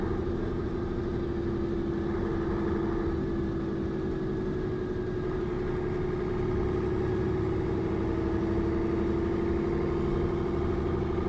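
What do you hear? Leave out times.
1996 Mercedes-Benz O405N2 city bus engine running steadily with a constant hum.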